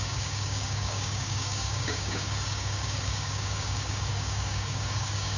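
Diced vegetables and corn kernels sizzling steadily in a hot nonstick wok on a gas burner, stirred with a silicone spatula, with a steady low hum underneath.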